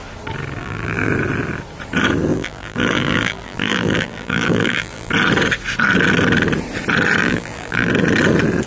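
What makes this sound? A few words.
dog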